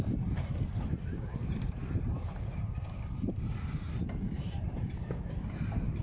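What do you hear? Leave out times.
Wind buffeting the phone's microphone in a steady low rumble, with people's voices talking in the background and scattered light clicks.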